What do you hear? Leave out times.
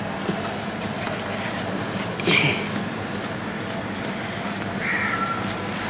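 Steady low hum.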